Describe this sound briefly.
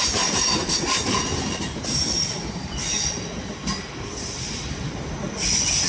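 An NS Koploper (ICM) electric multiple unit runs past along the platform, with wheels rumbling and clattering over the rails. High-pitched wheel squeal comes and goes several times as the coaches pass.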